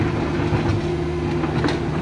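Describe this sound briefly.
Cat mini hydraulic excavator's diesel engine running steadily under load while its steel bucket digs into river rocks and gravel.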